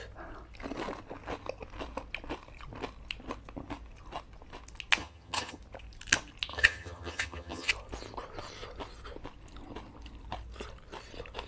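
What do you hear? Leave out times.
Crisp pani puri (golgappa) shells being cracked open and crunched between the teeth, with chewing and wet mouth sounds.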